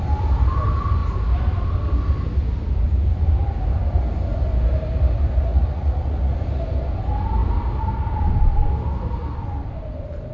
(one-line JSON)
{"title": "völklingen, völklinger hütte, ferrodrom", "description": "ehemaliges Eisenverhüttungswerk, nun weltkulturerbe, hier klänge der elemente nachgebildet im science center ferrodrom\nsoundmap d: social ambiences/ listen to the people - in & outdoor nearfield recordings", "latitude": "49.25", "longitude": "6.84", "altitude": "201", "timezone": "GMT+1"}